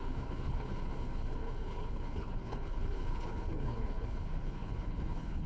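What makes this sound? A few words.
siren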